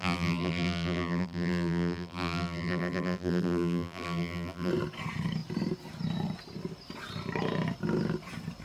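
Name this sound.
tiger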